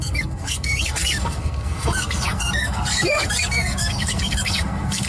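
A rapid run of short, high-pitched squeaks, many a second, each rising and falling in pitch.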